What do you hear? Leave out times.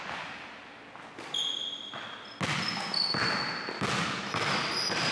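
Basketballs bouncing on a hardwood gym floor and being caught and shot, a steady run of sharp hits that each echo through the hall.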